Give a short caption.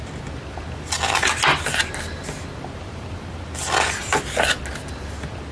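Pages of a photobook being turned one after another by hand.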